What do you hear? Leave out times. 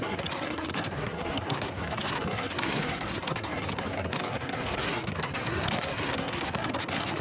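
Wind rushing over the microphone of a motorcycle riding at speed, with the bike's running noise under it.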